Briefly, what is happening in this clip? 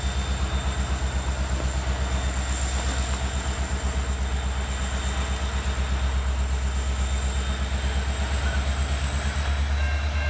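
Freight train's diesel locomotive pulling away with a heavy, steady engine rumble.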